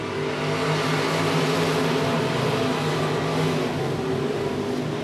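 A pack of IMCA stock cars racing on a dirt oval, their V8 engines running at speed together. The sound swells a little about half a second in as the field passes close by, then eases.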